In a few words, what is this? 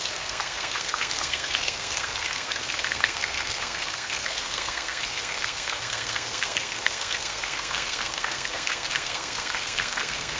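rain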